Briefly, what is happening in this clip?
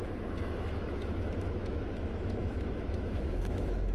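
Car driving along a road.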